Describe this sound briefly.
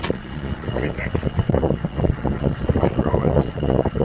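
GMC Sierra 2500 plow truck running, heard from inside the cab.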